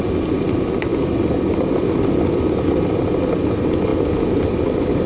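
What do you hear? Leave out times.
A model diesel multiple unit (DMU) train running along the track, heard from on board: a steady mechanical rumble that grows slightly louder, with a few sharp clicks.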